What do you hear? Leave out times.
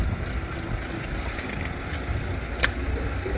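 Diesel engine of a 285 farm tractor working as its front loader pushes earth.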